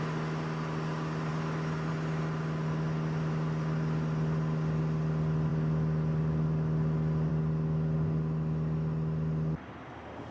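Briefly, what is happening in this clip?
Motorcycle engine running steadily at highway cruising speed, a constant drone over wind and road noise.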